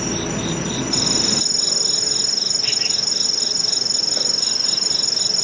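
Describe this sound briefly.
Crickets and other insects chirping steadily, several high trills over a fast pulsing chirp.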